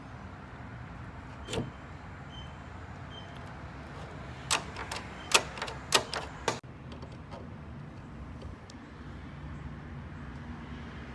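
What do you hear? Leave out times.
Metal clicks of an old Weiser handleset being fitted back onto a door.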